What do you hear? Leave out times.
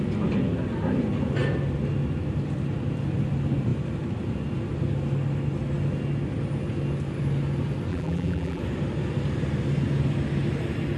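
A large ship's engines droning steadily with a low hum while the ferry berths.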